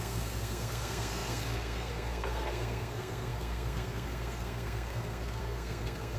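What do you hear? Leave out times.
Mutton liver with onion and tomato sizzling and bubbling in its juices on a flat iron tawa while a spatula stirs it.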